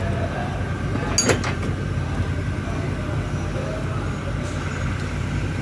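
Steady low mechanical rumble with a faint steady high whine over it, and one sharp knock about one and a half seconds in.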